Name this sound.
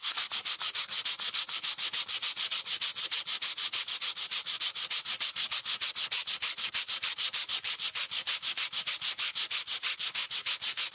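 rubbing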